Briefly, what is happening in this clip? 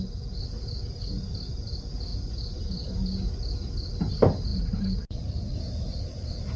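Crickets chirping in a steady, even pulse.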